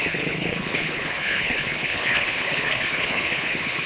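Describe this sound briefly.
Yamaha automatic scooter running at low speed in stop-and-go traffic. Its engine hum and the surrounding motorbike traffic blend into a steady hiss.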